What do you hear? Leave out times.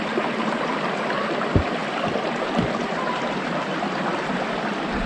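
Shallow rocky forest stream rushing over stones and boulders, a steady even rush of water, with a few faint clicks.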